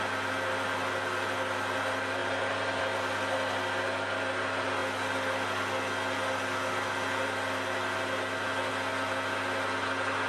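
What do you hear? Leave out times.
Metal lathe running steadily under power, its motor and gear train giving a constant hum, as a parting tool machines the flange of a steel pin.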